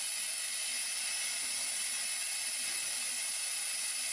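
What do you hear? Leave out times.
Cab noise of the moving steam locomotive S.P.L.CO. #28: a steady, dense rumble and clatter of running gear and wheels on the rails.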